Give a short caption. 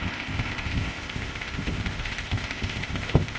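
Strong wind buffeting the microphone: a loud, uneven low rumble that surges and dips in gusts.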